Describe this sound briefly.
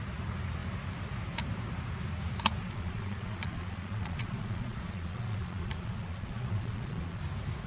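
An insect's steady, high-pitched trill, pulsing evenly, over a low steady rumble.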